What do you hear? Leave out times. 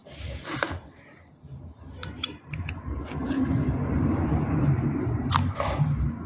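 Hands handling a greased clutch slave cylinder and its rubber dust boot: a few small clicks.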